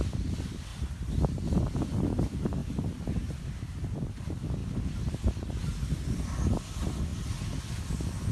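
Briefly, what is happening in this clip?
Snow hissing and crunching under a person glissading seated down a slope of soft, rotten spring snow, with a heavy rumble on the microphone.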